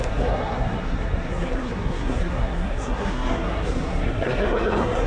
Rue Beaumont, Uewerstad, Luxemburg - street corner, outside pub ambience
Rue Beaumont, Brasserie Vis à Vis, sitting outside a the street corner, weekend ambience
(Olympus LS5, Primo EM172)